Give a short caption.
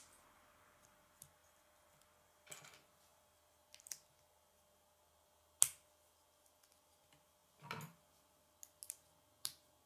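Small plastic K'nex pieces clicking and snapping together in the hands: about a dozen short, sharp clicks at uneven intervals.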